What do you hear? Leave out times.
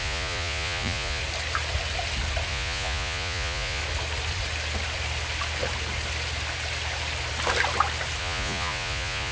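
Koi pond water running and trickling steadily over a low steady hum, with a few short sharp sounds breaking through.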